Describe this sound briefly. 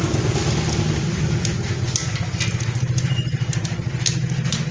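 Low, steady hum of an engine running.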